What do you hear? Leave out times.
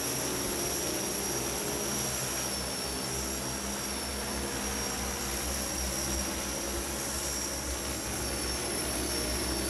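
Large multirotor crop-spraying drone flying overhead, its propellers giving a loud, steady buzz. A constant high-pitched whine sits over it, and low wind buffets hit the microphone now and then.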